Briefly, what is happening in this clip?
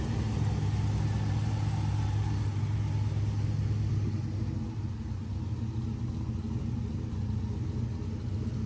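Turbocharged LS V8 in a pickup truck starting up: a brief crank.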